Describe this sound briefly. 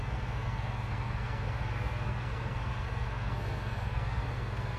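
Steady low hum and rumble of a cruise ship's machinery heard inside a cabin, unchanging throughout, with a couple of faint brief rustles.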